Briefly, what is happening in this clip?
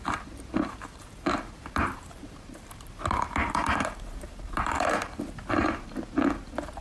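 Wet sawn chalk being bitten and chewed.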